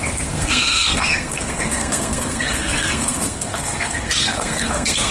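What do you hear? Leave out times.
A flock of rose-ringed parakeets screeching in clusters of short, shrill calls.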